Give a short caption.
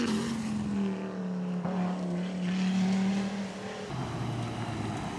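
Rally cars driven flat out on a gravel stage, their engines revving up and falling back again and again through gear changes and corners, with gravel and stones spraying from the tyres. It comes as several separate passes cut one after another.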